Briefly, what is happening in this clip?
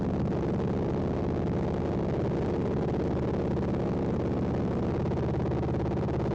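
Floatplane's propeller engine running steadily at flight power, heard from inside the cabin while it climbs away from the lake.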